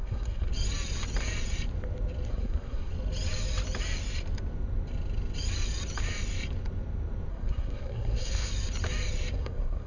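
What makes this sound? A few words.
servo motor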